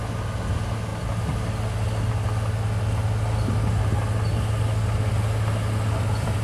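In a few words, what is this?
diesel engine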